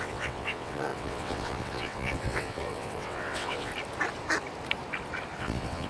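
Mallard ducks quacking, many short calls one after another over a steady background hiss.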